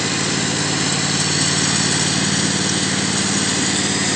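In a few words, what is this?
lawn mower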